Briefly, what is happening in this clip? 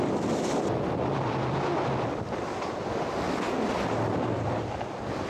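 Wind rushing over the microphone and choppy water sloshing.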